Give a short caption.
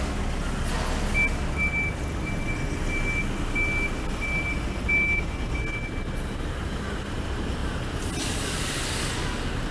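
Street traffic noise with a truck's engine rumbling steadily.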